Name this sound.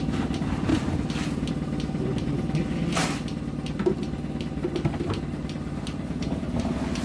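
motor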